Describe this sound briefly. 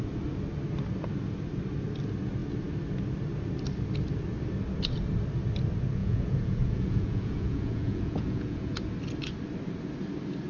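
Steady low rumble with scattered light metallic clicks and taps from picks working at a snap ring and retainer on steel transmission clutch parts, coming in small clusters.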